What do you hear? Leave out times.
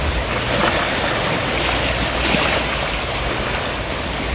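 Sea waves washing onto the beach.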